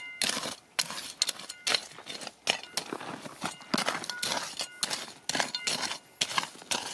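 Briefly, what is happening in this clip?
A small metal shovel digging and scraping through loose broken shale and stones, a dense run of irregular clinks and rattles of rock fragments. Some strikes ring briefly with a metallic tone.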